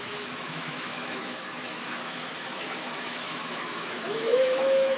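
Bathtub filling from the tap, water running steadily into the tub. Near the end a voice holds one short high note for about a second.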